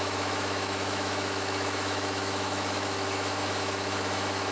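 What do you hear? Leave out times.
Irrigation pump engine, fitted with an HHO generator, running loud and steady.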